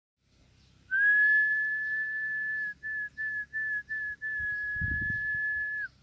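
A person whistling one steady high note: a long held note, then four short ones in quick succession, then another long one, each note dipping slightly in pitch as it ends. A few soft low thumps come near the end.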